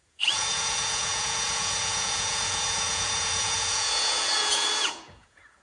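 Power drill running for about five seconds while fastening metal roof panels. It is a steady whine that starts abruptly and dips slightly in pitch just before it stops.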